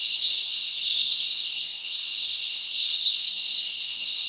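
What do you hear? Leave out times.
Steady insect chorus: a dense, high-pitched trilling that goes on without a break.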